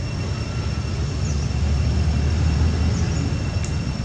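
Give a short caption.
Forest ambience: insects droning steadily at two high pitches.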